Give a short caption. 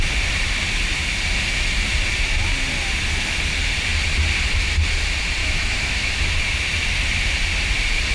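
Steady rushing roar of a tall waterfall plunging into its pool.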